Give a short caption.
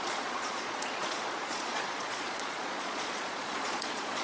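Steady rain falling, with many individual drops ticking sharply on a wet surface.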